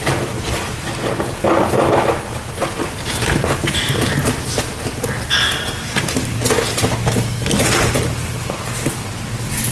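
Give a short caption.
Kakariki chicks shifting about in their nest of wood-shaving bedding: scattered soft rustles and taps.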